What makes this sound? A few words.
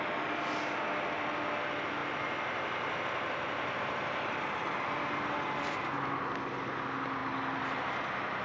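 dump truck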